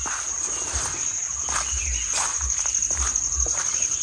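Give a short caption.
A steady, high-pitched insect trill runs throughout.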